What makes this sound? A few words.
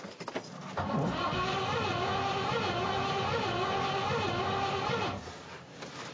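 starter motor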